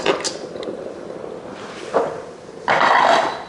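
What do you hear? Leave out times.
Cooked bean kernels tipped from a stainless steel colander into a steel cooking pot.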